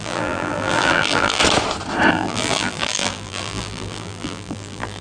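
Sheets of paper rustling as they are handled and laid down, with a few light taps.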